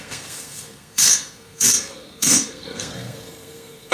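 Casino chips clacking together as they are picked up and stacked: sharp clicks, three about half a second apart starting about a second in, then one more near the end.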